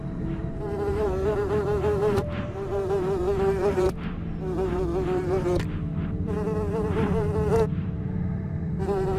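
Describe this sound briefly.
Small wings buzzing and humming in flight.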